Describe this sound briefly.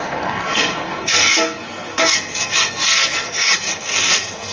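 Metal shovel scooping dirt out of a steel wheelbarrow to backfill a fence post hole.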